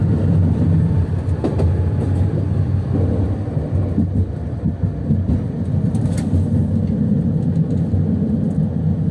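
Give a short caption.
Tram running along its rails, heard from inside the car just behind the driver's cab: a steady low rumble of wheels and running gear, with a faint whine that rises and falls in pitch.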